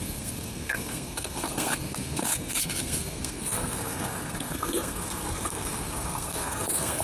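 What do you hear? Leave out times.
A few scattered light clinks and scrapes of a metal spoon against a jar and a steel pot while coffee is made on a camping stove, over a faint steady background.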